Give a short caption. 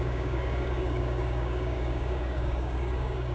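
Heavy diesel engines of an excavator and dump truck running steadily with a deep drone.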